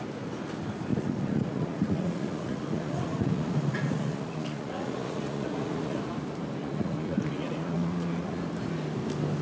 Castro, San Francisco, CA, USA - Sunday afternoon @ Castro and 16th.
At the corner of Castro and 16th is a colorful hangout. Outside seating for Twin Peaks bar, and nudists congregate to socialize in the flamboyant Castro neighborhood.